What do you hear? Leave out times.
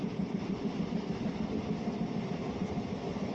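Passenger train running along the track, heard from inside a coach at an open window: a steady, loud rumble and rattle of the wheels and carriage.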